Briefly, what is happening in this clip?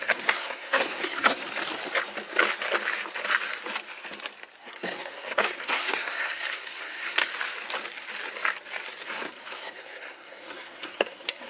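Mountain bike riding over chunky granite rock: tyres crunch over rock and grit while the bike rattles with many sharp clicks and knocks.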